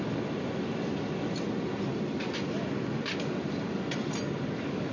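A steady rushing noise with about five short, sharp metallic clinks scattered through it, as steel stock and tools are handled at a coal forge.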